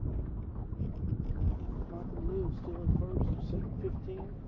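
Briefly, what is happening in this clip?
Wind rumbling on the microphone over a steady low hum on a bass boat's front deck, with occasional thumps.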